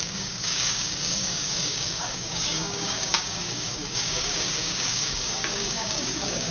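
Fish fillet sizzling in oil on a hot teppanyaki griddle: a steady high hiss that swells about half a second in, with a few faint clicks.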